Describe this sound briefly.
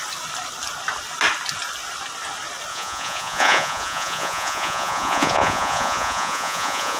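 Plantain slices and an onion-and-tomato sauce frying in hot oil, a steady sizzle and bubbling.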